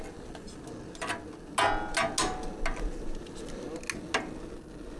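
A handful of sharp, irregular metallic clicks and taps around the new stainless gas burner tubes, bunched together about two seconds in. Under them runs a steady low rush from the lit burners, turned down to about a third.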